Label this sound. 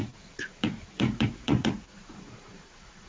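stylus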